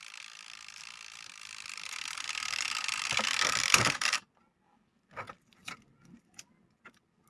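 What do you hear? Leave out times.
Plastic rustling as a clear plastic strip is wrapped around a spliced wire joint.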